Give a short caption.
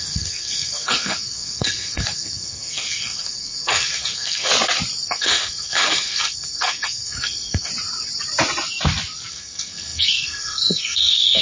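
Steady insect drone from crickets or cicadas in the plantation, with scattered rustles and snaps.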